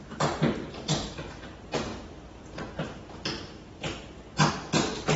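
White glue-and-borax slime being squeezed and worked by hand, its trapped air bubbles popping: a string of sharp wet clicks and pops, about two a second.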